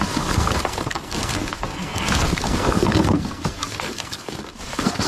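Rubbish being rummaged by gloved hands: plastic bags and packaging rustling and crinkling, with scattered irregular knocks and clatters from bottles and boxes being shifted.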